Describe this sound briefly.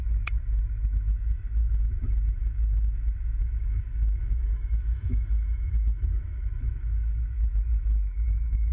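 Off-road vehicle driving over a rough track: a steady, loud low rumble of engine and running gear.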